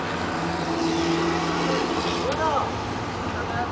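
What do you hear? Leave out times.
Steady street-traffic and vehicle engine noise.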